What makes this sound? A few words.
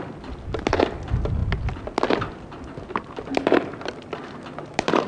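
impact echo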